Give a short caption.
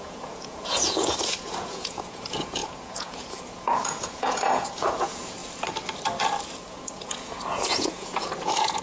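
Close-miked eating sounds: a small metal spoon scraping and clicking against split roasted beef marrow bones as the marrow is scooped out, with chewing in between.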